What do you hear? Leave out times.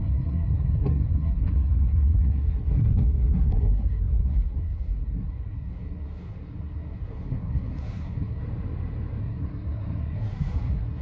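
Car driving on a wet lane, heard from inside the cabin.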